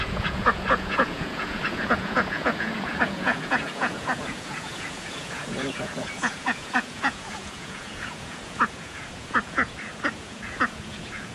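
A flock of mallards and white domestic ducks quacking: many short quacks overlapping at first, thinning to scattered single quacks in the second half.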